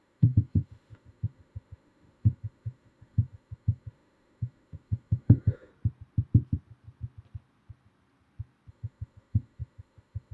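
Irregular series of short, muffled low taps, a few a second, with brief pauses.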